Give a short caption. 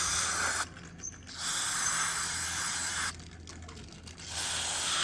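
Aerosol throttle body cleaner spraying onto a throttle body in three hissing bursts.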